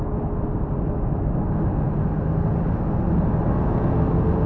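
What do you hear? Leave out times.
1967 Chevrolet Camaro's engine running as the car drives along, with road noise.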